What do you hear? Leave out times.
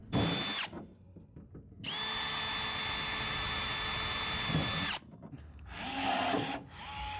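Cordless drill running in several bursts while drilling holes through a hood vent's flange into a car hood.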